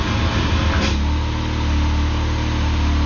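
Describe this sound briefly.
An engine running steadily at idle with a low hum.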